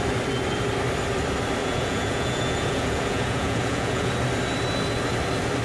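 ATR 72-500 cockpit filled with the steady rumble and whine of its Pratt & Whitney PW127 turboprop as engine number 1 accelerates on its starter just after ignition. A faint high whine rises slowly in pitch as the engine spools up.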